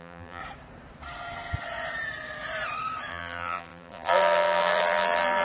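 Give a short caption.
Battery-powered handheld strapping tool on a plastic bale strap.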